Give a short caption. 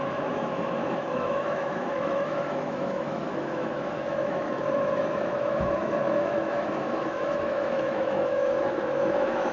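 Jisiwei robot vacuum cleaner running, a steady motor whir with the brush and wheel noise.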